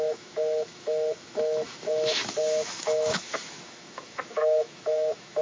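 Landline telephone handset sounding a fast busy signal: a two-tone beep repeating about twice a second, breaking off for about a second in the middle and then resuming. A few clicks and a sharp knock come just before the pause.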